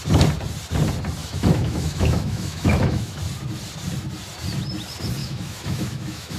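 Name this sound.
steel wool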